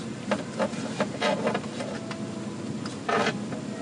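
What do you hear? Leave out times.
Plastic dash trim bezel of a Ford F-150 being handled and worked into place, with a few scattered light clicks and knocks of plastic.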